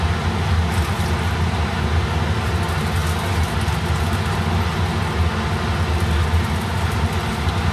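A steady low hum with an even hiss over it: a motor or fan running in the kitchen.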